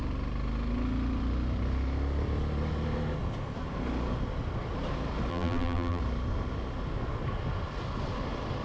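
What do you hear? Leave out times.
Motorcycle engine running while riding up a steep mountain climb, its note rising and falling, over a heavy low rumble.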